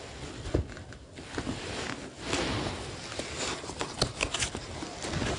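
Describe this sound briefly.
Paper pages of a bound book rustling as they are flipped through.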